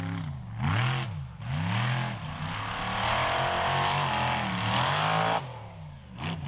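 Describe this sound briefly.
Off-road mud truck's engine revving hard, its pitch climbing and dropping again and again as the driver works the throttle through the course, with a few brief breaks in the sound.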